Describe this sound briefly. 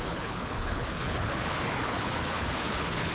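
Ocean surf washing on the rocky shore, with wind buffeting the microphone as a steady rushing and low rumble.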